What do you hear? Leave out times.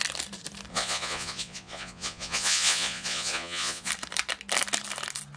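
Foil wrapper of a Pokémon Trading Card Game booster pack crinkling and tearing as it is opened by hand, with many quick crackles.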